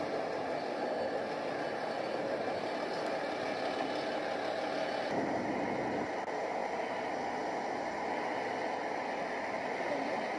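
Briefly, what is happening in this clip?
Train sound from a model class 150 diesel multiple unit running into the platform and standing at it.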